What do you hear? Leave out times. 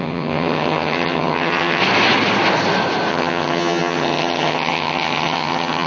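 Twin turboprop engines of a Dornier 328 airliner at high power as it speeds down the runway past the listener.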